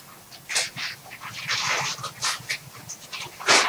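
A dog chewing and tugging at a stuffed plush toy in its bed: irregular short bursts of chewing, snuffling and fabric rustling, the loudest about three-quarters of the way through.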